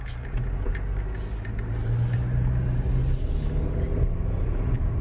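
Car engine and road noise heard from inside the cabin: a steady low rumble that gets louder about a second in and stays up.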